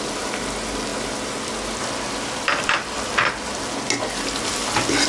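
Sliced onions frying in oil in a wok, a steady sizzling hiss as they soften. From about two and a half seconds in, a wooden spatula knocks and scrapes through them as they are stirred.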